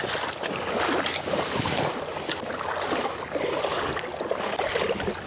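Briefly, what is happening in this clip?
Water sloshing and swishing in uneven surges around wader-clad legs wading through shallow water.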